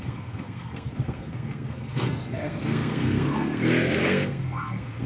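A motor vehicle's engine running with steady low rumble, getting louder about two seconds in, with a couple of brief rising notes.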